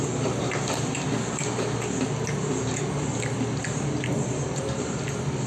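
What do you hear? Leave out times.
A person biting and chewing crunchy ridged potato chips.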